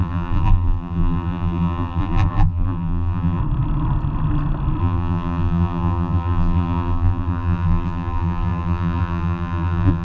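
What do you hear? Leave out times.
Steady rumble of wind and road noise on a bicycle's handlebar-mounted camera while riding.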